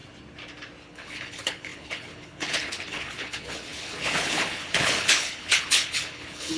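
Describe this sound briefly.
Washing machine handled and starting up.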